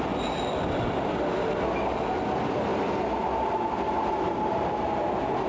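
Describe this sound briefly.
Osaka subway train pulling into an underground station.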